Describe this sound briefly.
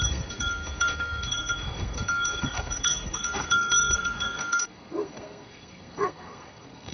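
Cowbells clanking steadily on grazing cows, their ringing held at the same pitches with many small knocks.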